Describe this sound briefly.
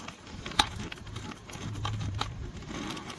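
Small irregular clicks and taps of a small screwdriver and a wire against a plastic terminal block on a control-panel circuit board, as the wire is seated and its terminal screw tightened.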